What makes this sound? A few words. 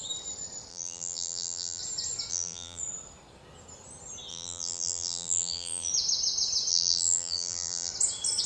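bird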